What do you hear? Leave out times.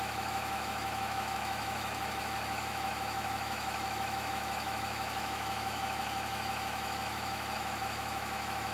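Diesel engine of an Eicher Pro 5025 tipper truck idling steadily, with a steady high whine over the low engine note.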